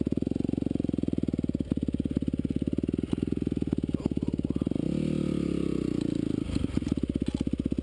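Yamaha WR250F single-cylinder four-stroke dirt bike engine chugging at low speed on a tight trail. There is a short rev up and back down about halfway through, and a few knocks along the way.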